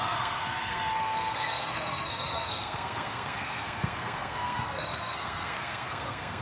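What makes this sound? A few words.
volleyball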